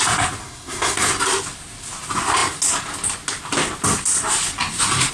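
Kit being packed into a hiking rucksack by hand: irregular rustling of fabric and gear with a few sharp clicks and knocks, the loudest about a second in and just after four seconds.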